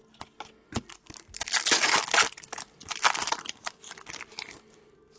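Foil wrapper of a hockey card pack being torn open and crinkled by hand, in two crackling bursts about two and three and a half seconds in, after a few light clicks.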